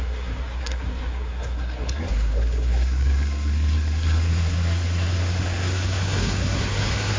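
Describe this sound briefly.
1963 Ford Falcon Futura's 144 cubic-inch straight-six heard from the driver's seat, first at a low steady idle.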